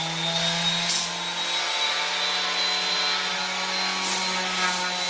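Corded electric sander running: the motor comes up to speed at first, then runs steadily with a faint high whine.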